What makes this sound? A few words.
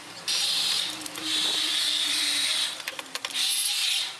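hair dryer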